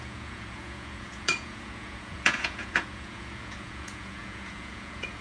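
Chopsticks and dishes clinking at a meal: a few short sharp clinks, the loudest about two and a half seconds in, over a steady low hum.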